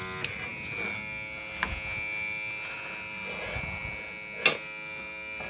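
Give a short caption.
The small built-in compressor of a Worx WX742 Maker X 20V airbrush running with a steady buzz.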